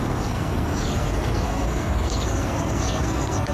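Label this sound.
songbird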